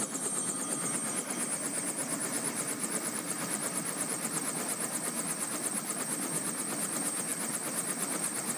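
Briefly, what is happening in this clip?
Bell 206 helicopter's turboshaft engine running with a steady high whine, heard first from inside the cabin.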